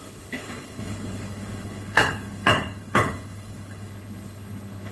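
Three sharp hammer blows on a piece of wood, about half a second apart, over the low steady hum of an electric fan.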